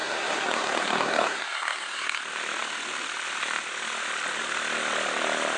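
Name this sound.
propeller plane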